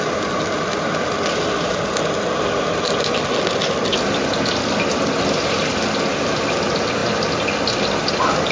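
Kitchen noise: a steady hiss with scattered light clicks and a few brief high clinks, such as utensils against metal.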